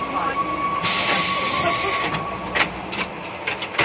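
A burst of compressed air hissing for about a second from a JR West 117 series train's pneumatic system while the train stands still, followed by a sharp click.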